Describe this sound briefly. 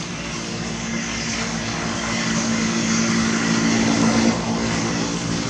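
An engine passing by.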